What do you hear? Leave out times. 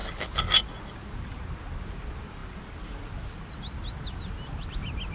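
Metal knife and fork clicking and scraping against a plate while a steak is cut.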